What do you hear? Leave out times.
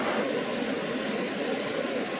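Shallow river flowing over rocks: a steady rush of running water.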